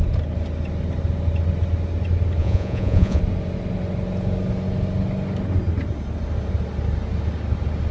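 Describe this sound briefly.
Car cabin noise while driving on a motorway: a steady low rumble of engine and road.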